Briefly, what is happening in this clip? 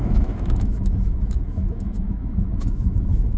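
A Lexus GS350's 3.5-litre V6 running through an aftermarket axle-back exhaust while driving, heard from inside the cabin: a steady low drone blended with road rumble, without revving.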